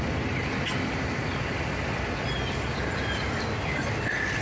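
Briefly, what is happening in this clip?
Steady low outdoor background rumble.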